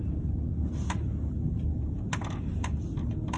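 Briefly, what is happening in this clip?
Scattered light clicks and crackles from gloved hands pulling at a dissection cat's skin and muscle, over a steady low hum.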